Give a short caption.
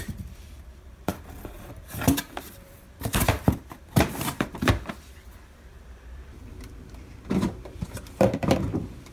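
Dishes and plastic food containers being handled on a kitchen counter: a run of clattering knocks and clicks as containers, lids and a ceramic bowl are set down and moved.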